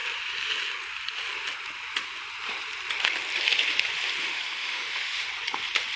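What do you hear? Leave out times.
Rustling and crackling of dry sugarcane leaves as a large bundle of cane leaves is carried across cut cane litter.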